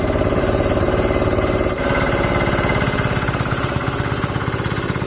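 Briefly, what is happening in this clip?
Small 196cc 3 hp single-cylinder air-cooled diesel engine running steadily, driving the alternator of a diesel-electric golf cart; its fast, even firing grows gradually fainter as the cart drives away.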